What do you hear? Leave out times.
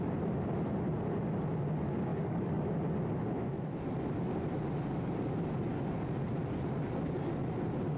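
Steady cabin noise inside a Boeing 787-8 airliner at cruise altitude: a loud, even rush of airflow and jet engines with a deep low hum, holding level throughout.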